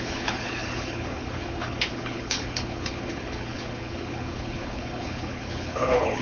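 Steady low mechanical hum with a few light clicks, and a short murmur from a man's voice near the end.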